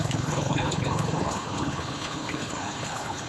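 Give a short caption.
Street-stall ambience.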